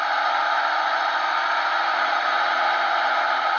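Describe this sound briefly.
MCI D4000 coach idling at a standstill: a steady, unchanging whir with no revving or braking.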